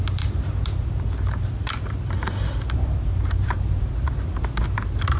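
Sporadic light clicks and taps of a small screw and hard plastic being handled as the screw is fitted by hand through the C-flap into the batting helmet shell, over a faint low hum.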